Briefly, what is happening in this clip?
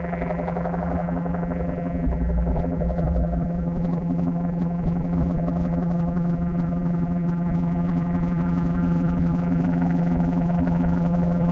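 Firefighting helicopter in flight, its rotor beating steadily over the engine's drone and growing gradually louder as it approaches.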